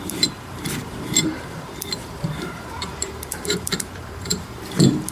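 Irregular small metallic clicks and ticks as a threading die in its die holder is turned by hand with a bar, cutting a 10-24 thread on a rod held in the lathe chuck. There is one louder knock near the end.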